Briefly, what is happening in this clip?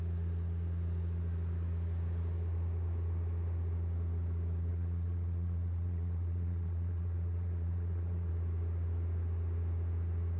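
Cabin drone of an ATR 72's twin Pratt & Whitney PW127 turboprops and propellers in flight.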